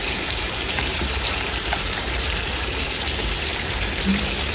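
Zirvak (meat, onion and carrot broth) with freshly added mushrooms simmering and sizzling faintly in a cast-iron kazan: an even low hiss with scattered small pops.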